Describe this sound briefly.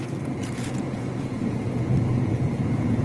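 Car engine and road noise heard from inside the cabin while driving slowly.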